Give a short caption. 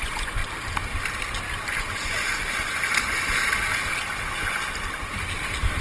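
Kayak paddle strokes and river water moving past a whitewater kayak's hull: a faint steady rushing hiss of water.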